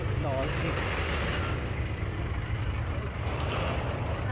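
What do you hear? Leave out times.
A steady low rumble of a vehicle engine running.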